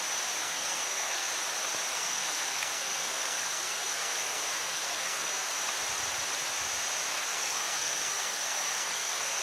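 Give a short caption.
Meat and egg sizzling on a fire-heated stone slab: a steady, even hiss.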